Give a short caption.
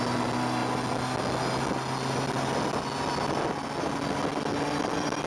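BMW E34 race car's engine at racing speed, heard from inside the stripped cabin.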